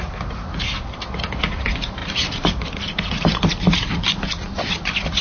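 A utensil stirring and scraping a thick mayonnaise-based dipping sauce in a bowl: irregular scrapes and clicks.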